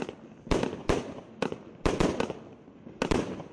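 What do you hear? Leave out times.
A 49-shot fireworks cake of 1.2-inch shells firing.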